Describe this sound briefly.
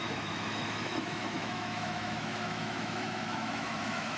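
Motor grader's diesel engine running steadily under load.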